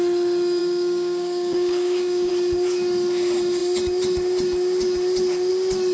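Hercules shop vac running at full speed: a steady, high-pitched motor whine over the rush of air.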